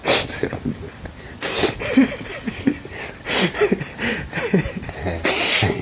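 A man laughing in several wheezy, breathy bursts, with short broken bits of voice between them.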